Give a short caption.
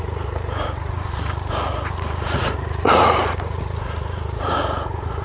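Triumph Explorer XCa's three-cylinder engine running steadily at low revs.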